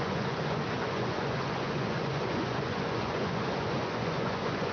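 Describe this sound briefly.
Mountain stream rushing over and around boulders, a steady loud rush of water with no pauses.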